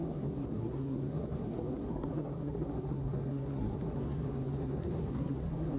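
Helicopter engine and rotor heard from inside the cabin: a loud, steady drone with a low hum and a rapid rotor beat underneath.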